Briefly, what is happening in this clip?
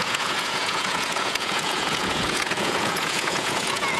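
Battery-powered Barbie Jeep Wrangler ride-on toy driving over dirt: its electric motors and gearboxes whir and its hard plastic wheels roll over the ground, a steady, even noise.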